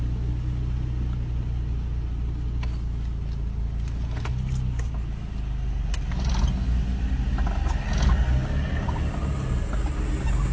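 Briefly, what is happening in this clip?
Kia Sportage 2.0 engine idling at about 1000 rpm, heard from inside the cabin.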